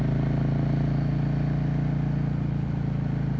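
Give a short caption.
KTM 790 Duke's parallel-twin engine running through a Leo Vince aftermarket exhaust while the bike is ridden: a steady engine note whose pitch slowly rises and falls.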